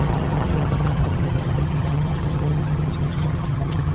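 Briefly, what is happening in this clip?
Wind noise rushing and rumbling over a homemade external microphone on a GoPro, with the visor open while riding a motorcycle, and the motorcycle's running and road noise beneath it. This steady low rumble is the unwanted wind noise the homemade mic is meant to cut.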